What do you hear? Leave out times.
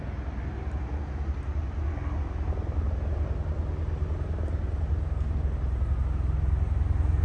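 A low, steady engine rumble that slowly grows louder.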